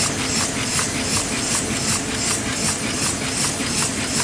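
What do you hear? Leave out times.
Printing press running.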